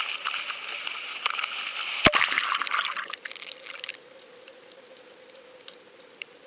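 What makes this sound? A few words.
water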